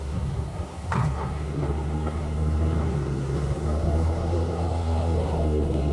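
Cat 289D compact track loader's diesel engine running as the machine drives past, its pitch rising and falling with load, and one sharp clank about a second in.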